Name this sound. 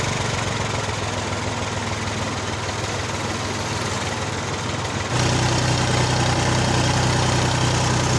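tractor engine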